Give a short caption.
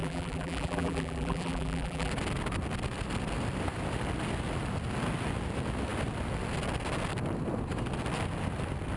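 Rainforest bobsled car rolling fast along steel tube rails, its wheel noise mixed with wind buffeting the helmet-camera microphone.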